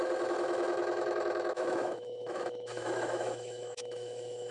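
Mini metal lathe running with its motor whining while the tool faces off the end of a stainless steel bolt. The sound drops a little about two seconds in, and there is one sharp click about four seconds in.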